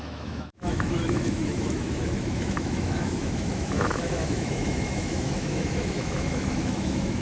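Steady low rumble of an airliner cabin, with faint voices of passengers in the background. The sound drops out for a moment about half a second in, then comes back a little louder.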